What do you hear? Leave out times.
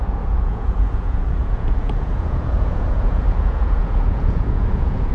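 Road traffic passing close by, heard from a moving bicycle, over a heavy low rumble of wind on the microphone.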